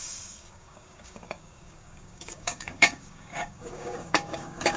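Steam hissing out of a wrought-aluminium pressure cooker's vent as its weight is pressed to release the pressure, fading out within the first second. After that come scattered sharp metallic clinks and knocks from the cooker's weight and lid being handled.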